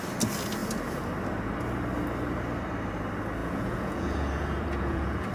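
A vehicle's engine and road noise heard from inside the cabin while driving slowly: a steady low hum whose pitch shifts a couple of times.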